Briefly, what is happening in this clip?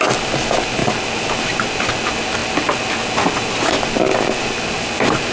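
Shrink-wrapped trading card boxes being handled on a table: scattered light taps and clicks of cardboard and plastic wrap.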